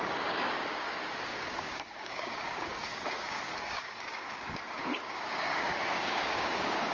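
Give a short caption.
Small ocean waves breaking and washing up a sandy beach.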